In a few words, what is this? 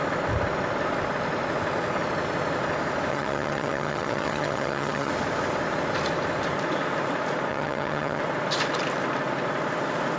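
truck engine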